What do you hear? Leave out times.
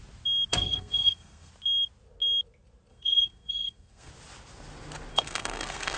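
Microwave oven: a sharp click as the door shuts.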